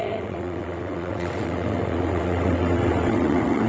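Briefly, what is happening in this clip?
Scattered knocking and clatter of an excavator breaking up a concrete building.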